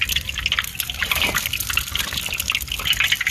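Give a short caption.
Light rain falling, heard as a dense, irregular scatter of small drop ticks.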